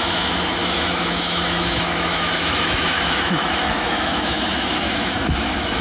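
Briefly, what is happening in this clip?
Jet engines of a Southwest Airlines Boeing 737 running as the airliner moves past on the ground.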